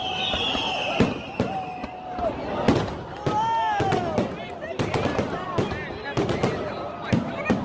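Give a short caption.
Fireworks display: a steady run of bangs and crackling bursts.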